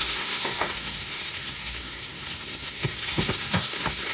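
Soaked dried red chilli pieces and ginger slices sizzling in hot oil in a frying pan, a steady loud frying hiss. A wooden spoon stirs them, with a few short knocks against the pan in the second half.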